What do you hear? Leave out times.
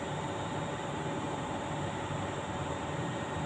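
Steady machine noise: a constant drone with a few fixed hum tones in it, unchanging throughout.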